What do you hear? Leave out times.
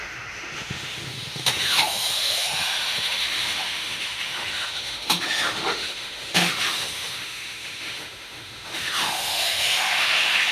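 Chicken pieces frying in thick onion masala in a kadai, sizzling, while a metal spatula stirs and scrapes the pan with scattered clicks and knocks.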